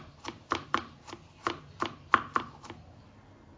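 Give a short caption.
Kitchen knife chopping garlic on a wooden cutting board.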